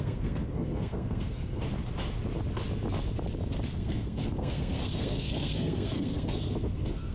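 Express passenger train running, heard from on board: a steady rumble of the coaches with a rapid clatter of wheels over the track.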